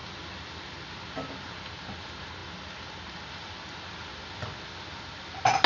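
Potato fries sizzling steadily in hot oil in a wok, with a couple of faint knocks of a spatula against the pan. Near the end, a brief cluster of loud knocks.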